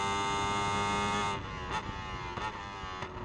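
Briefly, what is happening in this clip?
Onboard sound of a single-seater racing car's engine at high revs, pitch climbing and stepping back at each quick upshift.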